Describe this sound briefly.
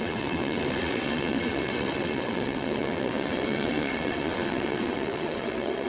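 VR Class Sr2 electric locomotive hauling double-deck InterCity coaches past and away as the train leaves the station. There is a steady rumble of wheels on rail, with a thin, steady electric whine over it.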